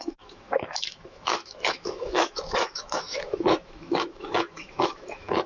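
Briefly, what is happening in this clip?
Close-miked crunching and chewing of crisp food.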